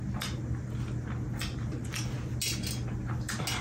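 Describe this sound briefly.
Close-miked eating sounds: scattered soft clicks and smacks of chewing as two people eat rice, fish and pork with their hands. A low, steady hum runs underneath.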